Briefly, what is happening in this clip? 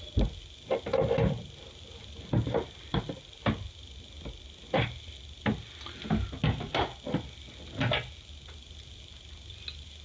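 Crescent wrench tightening the valve-stem nuts on a two-handle Delta bathroom faucet: irregular metal clicks and knocks as the wrench is set on a nut, turned a little and reset again and again.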